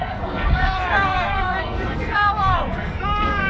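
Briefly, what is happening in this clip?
Several distant voices calling and shouting across an open field, overlapping, with no one voice close.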